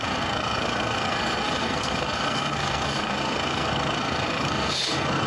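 Steady background hiss with a faint even hum, and a single brief rustle about five seconds in.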